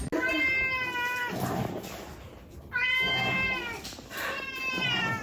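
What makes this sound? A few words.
cat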